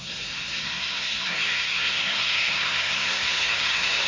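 Fish sauce sizzling as it is spooned into a hot pan of fried chicken wings; the hiss starts a moment in and grows louder over the first couple of seconds, then holds steady.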